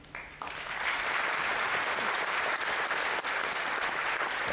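Audience applauding. A few claps start about half a second in and quickly build into steady, full applause.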